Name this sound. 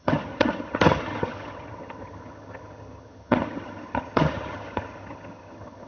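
fireworks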